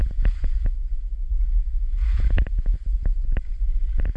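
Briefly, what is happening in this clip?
Wind rumbling on the microphone while skiing downhill, a steady low rumble, with irregular clicks and scrapes of skis running over the snow.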